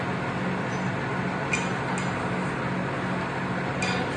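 Metal lathe running while the cutting tool faces a large steel disc: a steady machine hum that pulses about three times a second. Sharp metallic clinks come about one and a half seconds in and again twice near the end.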